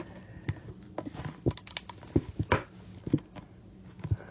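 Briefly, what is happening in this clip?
Upside-down plastic Gain liquid laundry detergent bottle being tapped and squeezed to force out the last of the detergent: a string of irregular sharp knocks and plastic clicks.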